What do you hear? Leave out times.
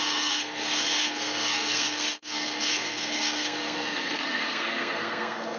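A General wood lathe runs with a steady motor hum while turning tools cut a spinning mahogany blank. The cutting makes a scraping hiss that swells and fades with each pass, and the sound breaks off abruptly for a moment a few times.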